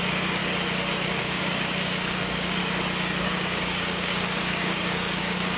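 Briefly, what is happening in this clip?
Wood-Mizer LT40 bandsaw mill's band blade sawing through a maple log, with the mill's engine running steadily under load.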